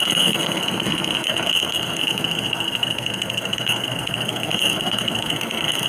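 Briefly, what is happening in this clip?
Model train running along its track: a steady high whine with scattered clicks.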